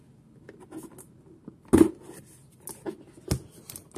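Scissors cutting into a cardboard box, with scrapes and knocks as the box is handled. The loudest is a knock about one and a half seconds in and a sharp click a little later.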